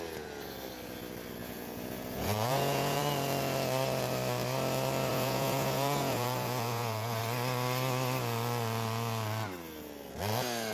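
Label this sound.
earth auger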